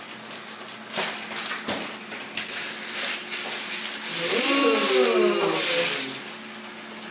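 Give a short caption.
Wrapping paper and tissue paper rustling and crinkling as a present is unwrapped.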